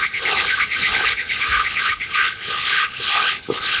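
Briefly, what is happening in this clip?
Hand rubbing and working damp finger millet flour against a metal basin, a run of scratchy rubbing strokes as the flour is mixed into crumbs for puttu.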